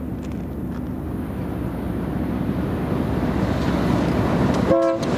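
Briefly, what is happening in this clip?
GE ES44DC diesel locomotive leading a freight train, its engine and wheels growing louder as it approaches.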